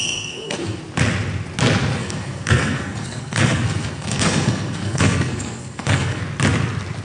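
Basketball dribbled on a hardwood gym floor, about two bounces a second, each bounce echoing around the hall.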